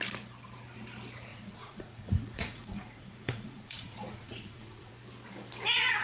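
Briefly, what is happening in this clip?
A kitten play-fighting: scattered knocks and scuffles.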